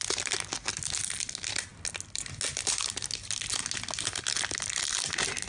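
Foil wrapper of a Pokémon Cosmic Eclipse booster pack being torn open and crinkled by hand: a dense run of sharp crackles, busiest about four and a half seconds in.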